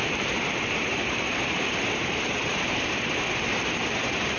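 Steady rushing of river water running over a riffle.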